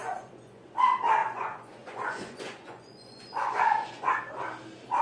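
A dog barking: a run of short, sharp barks in quick clusters, about a dozen in all.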